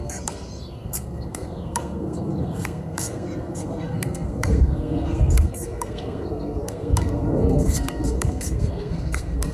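Pickleball paddles striking a plastic pickleball in a soft dinking and self-tapping drill: sharp, irregular pocks, one or two a second, over a low rumble.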